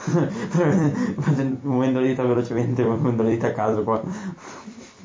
Pavia, Italy - randomly playing guitar stings
Boy casually playing with guitar stings